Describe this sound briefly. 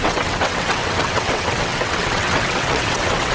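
Steady rush of running water in concrete fish-hatchery raceways.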